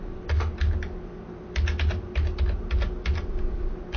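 Computer keyboard being typed on: two keystrokes, then after a short pause a quicker run of about eight more, over a faint steady hum.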